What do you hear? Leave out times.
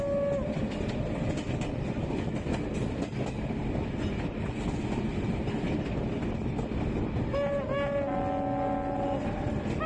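Egyptian Railways passenger train running at speed, heard from an open carriage window: a loud steady rumble of wheels on rail.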